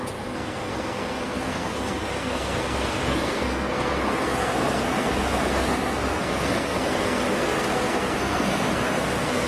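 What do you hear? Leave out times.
Diesel-hauled Network Rail weedkiller train passing close by: the locomotive's engine drones steadily over the rumble of wheels on rail.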